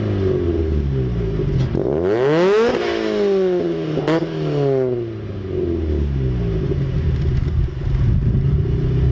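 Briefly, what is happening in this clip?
Mazda Miata NB's four-cylinder engine running through an M2 Motorsport exhaust with its silencer removed: idling, with several quick revs.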